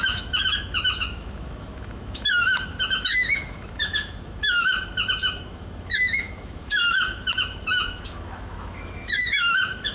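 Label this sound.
toucan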